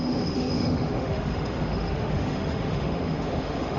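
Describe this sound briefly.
Inside a diesel train carriage, the steady rumble of the train running along the track.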